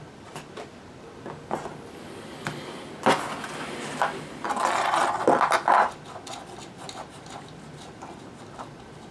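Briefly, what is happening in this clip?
Scattered clicks and light taps of small radio parts being handled: a tube-socket board and bare bus wires with tabs, moved about on cardboard.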